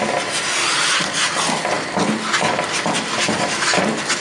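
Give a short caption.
Wooden spoon working stiff sadza (thick maize-meal porridge) in a small pot: repeated, irregular scraping and rasping strokes as the thickened porridge is pressed and turned against the pot's sides.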